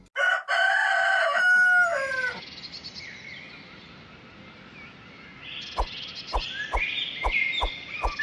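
A rooster crowing once, a long loud call that drops in pitch at the end. Small birds chirp afterwards, and from about two-thirds of the way in a run of sharp clicks comes roughly twice a second.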